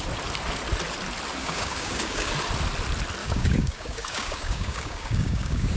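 Sea water washing and splashing against rocks around a hooked trevally being drawn in at the surface, with gusts of wind on the microphone about three and a half seconds in and again near the end.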